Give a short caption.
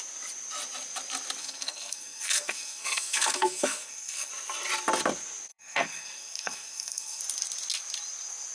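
Steady high-pitched drone of insects, with scattered sharp knocks and taps.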